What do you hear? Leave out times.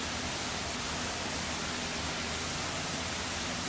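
Steady rushing hiss of a pond fountain's spray falling back onto the water.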